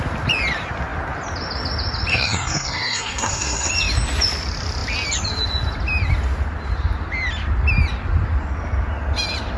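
Moorhen chicks peeping: short, high, arched calls repeating about once a second, with a few faster, higher trills mixed in.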